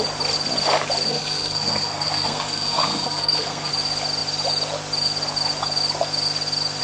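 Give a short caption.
Night chorus of crickets: a steady, high, rapidly pulsing chirr over a constant low hum.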